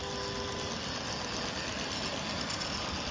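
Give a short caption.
Ridable miniature steam locomotive running: a steady hiss over a low, even hum.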